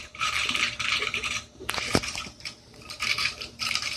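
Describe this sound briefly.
Handling noise from a phone held against a telescope eyepiece: fingers rubbing and scraping.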